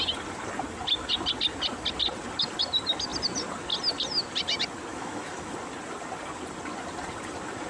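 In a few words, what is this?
red siskin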